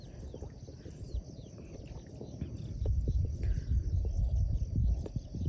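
Outdoor marsh ambience: scattered short bird chirps over a steady faint high insect drone, with a low rumble on the microphone that swells from about halfway through.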